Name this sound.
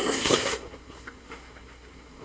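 slurping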